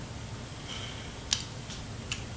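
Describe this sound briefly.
Craft knife blade cutting slits into glitter cardstock: a few faint, sharp clicks and a soft scratch as the blade pierces and drags through the paper.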